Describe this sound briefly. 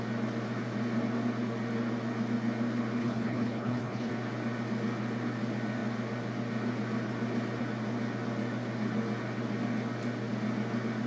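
Metal lathe running with a steady hum from its motor and gearing, turning a steel rod while the cutter advances on the lathe's slowest power feed.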